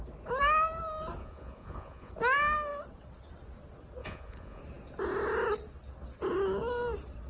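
Domestic cat giving a run of drawn-out meows, five calls each under a second long. Some rise and fall in pitch, others are rougher and lower.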